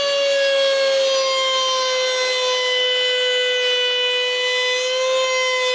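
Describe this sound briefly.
Router mounted under a router table, running at full speed with a steady high whine.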